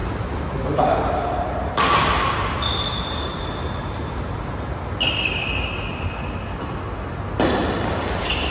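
Badminton rackets striking a shuttlecock: a sharp crack about two seconds in and two more near the end, each ringing briefly in the hall. Between them come short high squeaks of court shoes on the floor.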